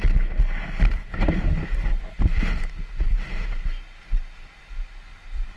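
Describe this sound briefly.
Wind rumbling on the microphone and knocking handling noise from a camera carried on foot, with irregular crunches of steps on loose stones.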